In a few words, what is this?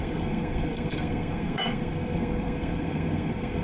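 plate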